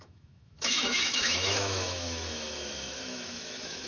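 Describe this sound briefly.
A few faint clicks.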